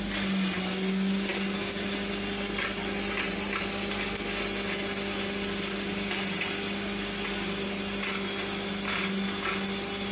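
Electric corn (bhutta) grinder machine running with a steady motor hum, with irregular sharp knocks and crunches as chopped corn cob pieces are fed into its hopper.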